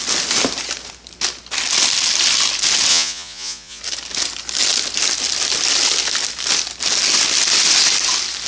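Clear plastic bag crinkling and rustling as it is handled and pulled around a cordless string trimmer's power head, loud and soft by turns.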